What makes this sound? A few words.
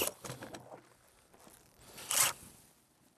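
ice auger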